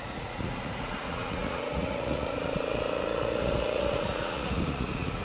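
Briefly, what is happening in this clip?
Honda Africa Twin CRF1000L's parallel-twin engine running at low road speed.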